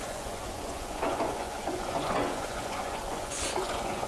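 A spatula stirring pork pieces and masala in a metal pressure cooker pot over a low, steady sizzle of frying, with a few scrapes against the pot about a second apart.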